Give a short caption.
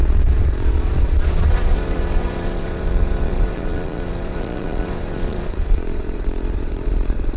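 Model airplane engine being started.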